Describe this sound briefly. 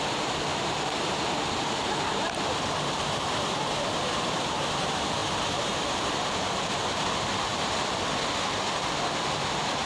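Fountain water cascading over basin edges and sculptures into shallow pools, a continuous, even rush of splashing water.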